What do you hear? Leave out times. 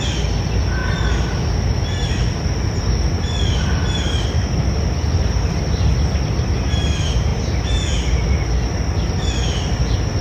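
Outdoor ambience: a steady high insect drone, typical of crickets.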